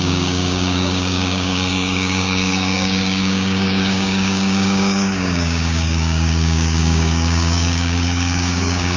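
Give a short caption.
Renault hatchback's engine held at high revs through a burnout, the pitch stepping down and back up a few times, over the noise of the spinning tyres.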